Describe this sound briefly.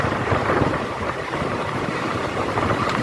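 Passenger train running steadily on the track, heard from an open coach doorway: an even rumble and rush of wheels on the rails and air going past.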